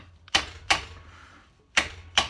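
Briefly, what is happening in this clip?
Hammer striking a hand impact driver to tighten the inner engine-cover screws of a BSA A70 Lightning. The blows are sharp metallic strikes, coming in quick runs of several with short pauses between runs as the driver is moved from screw to screw.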